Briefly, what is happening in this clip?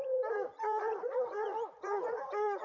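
A pack of bear-hunting hounds baying and howling nonstop, many dogs' calls overlapping, rising and falling in pitch.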